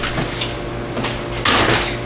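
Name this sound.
knocks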